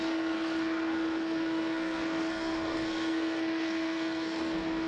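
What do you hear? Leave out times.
Boeing 737-800's CFM56-7B turbofan engines at takeoff power through the takeoff roll, lift-off and climb-out: a loud steady jet rush with a strong, even-pitched engine tone.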